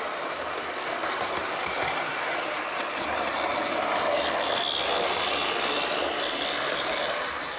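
Bachmann Class 20 model diesel locomotive running along the track: a faint motor hum and wheel-on-rail rumble that grows as it approaches and passes, then fades away, with a few light clicks from the wheels. It is running smoothly.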